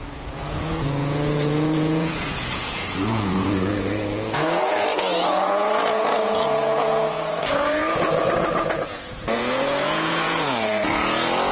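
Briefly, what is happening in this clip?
Modified performance car engines accelerating hard one after another, revving up and dropping back through gear changes.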